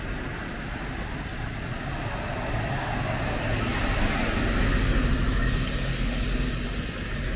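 Street traffic: a motor vehicle's engine running steadily close by, with a passing vehicle that swells to its loudest about three and a half to four and a half seconds in.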